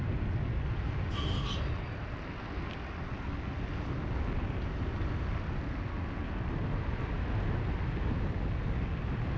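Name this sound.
wind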